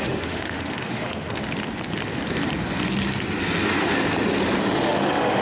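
Nor'easter wind and blowing snow rushing against a tape-wrapped camera, muffled and crinkly, swelling louder about halfway through, with scattered small clicks. A car's engine and tyres run on the slushy street underneath.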